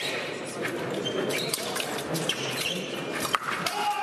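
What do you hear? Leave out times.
Voices echoing in a large sports hall, with frequent sharp knocks and clicks scattered throughout.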